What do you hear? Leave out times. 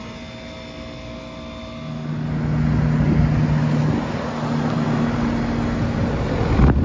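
Carrier and Trane heat pump outdoor units running, one after another: fan air blowing with a steady compressor hum whose pitch changes from unit to unit.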